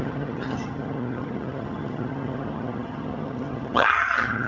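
A man gives a short, loud, yelp-like cry about four seconds in, lasting about half a second, over a steady low room hum.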